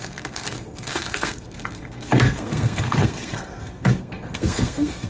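Clear plastic packaging crinkling and rustling as it is handled, with a couple of louder knocks, the sharpest about four seconds in.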